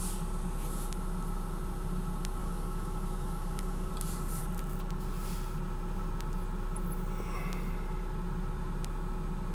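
Steady low machine rumble with a faint constant hum over it, and a few faint clicks.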